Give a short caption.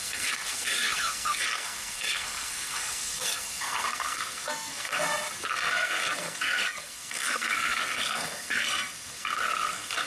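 A large knife chopping a peeled onion on a wooden cutting board, a run of sharp, irregular strikes.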